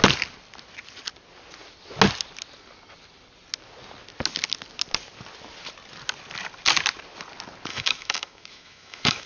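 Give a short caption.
Axe chopping a dead fallen log.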